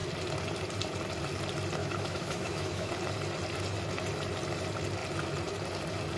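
Mash daal (urad lentils) simmering in an aluminium pot on a gas burner: a steady, quiet bubbling hiss with faint scattered pops over a low steady hum.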